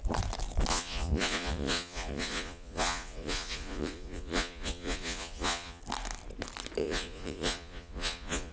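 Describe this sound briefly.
Close-miked chewing of a mouthful of raw, uncooked basmati rice.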